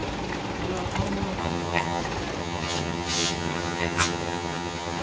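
Paint roller working a textured wall coating over a rendered wall, a faint rough rolling sound with a few sharp clicks and a short hiss.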